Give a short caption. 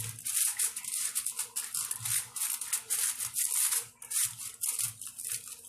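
Aluminium foil crinkling and crackling as hands press and crimp it tight around the rim of a glass baking dish.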